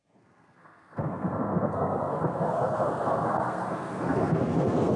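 Thunderstorm: steady heavy rain with rumbling thunder. It fades in faintly, comes in suddenly about a second in and grows a little louder near the end.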